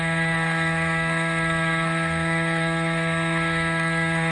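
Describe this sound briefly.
OS 55 AX two-stroke glow engine and propeller of a radio-control model aeroplane running at high revs, heard close from a camera on board. It makes a steady buzzing whine whose pitch wavers gently up and down with throttle and manoeuvres.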